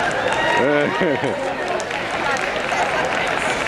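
Excited crowd of students chattering and shouting in a large arena, with one voice calling out over the babble about a second in.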